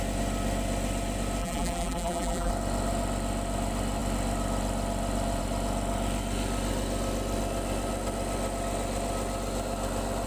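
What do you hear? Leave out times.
Caterpillar diesel engine idling steadily, heard up close in its engine bay. It puts out heavy exhaust smoke, which the owner puts down to a faulty fuel injector.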